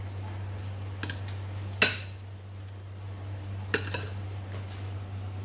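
A metal spoon and fork stirring cooked rice with egg yolk in a ceramic bowl. Soft scraping is broken by four sharp clinks of metal on the bowl, the loudest about one and a half seconds in, over a steady low hum.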